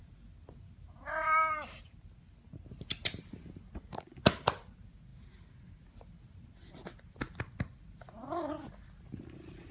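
Siamese cat meowing loudly: one long, arching meow about one and a half seconds in and a softer, shorter one near the end. A few sharp clicks and knocks fall between the two calls.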